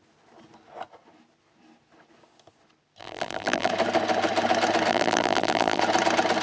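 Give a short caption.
Sewing machine stitching in four runs, each starting and stopping abruptly.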